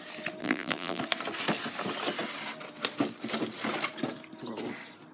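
Cardboard box and its packing being handled: a dense run of rustling, crinkling and scraping with many small clicks, opening with one sharp knock and dying down near the end.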